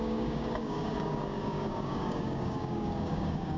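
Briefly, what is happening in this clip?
Twin-turbo big-block Chevrolet V8 heard from inside the drag car's cabin.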